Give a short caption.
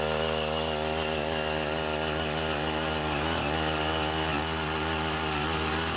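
Small petrol engine of a CY80 garden tiller running steadily under load while its rotary tines churn through untilled, grassy soil. The engine note wavers slightly.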